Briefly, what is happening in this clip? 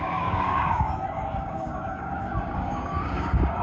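Car tyres squealing as they slide sideways on asphalt.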